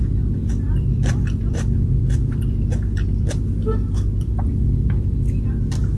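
A person chewing food, with scattered small mouth clicks and light taps of a plastic fork, over a steady low hum inside a car's cabin.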